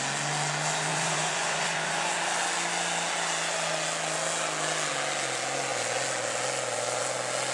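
Diesel engine of a John Deere super farm pulling tractor running flat out under full load while dragging a weight-transfer sled, with a loud hiss high over the engine note. The engine pitch holds steady, then drops slightly about five and a half seconds in.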